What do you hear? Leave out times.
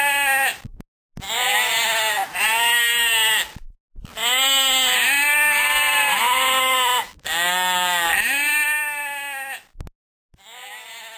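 A flock of sheep bleating over and over, the calls overlapping in quick succession.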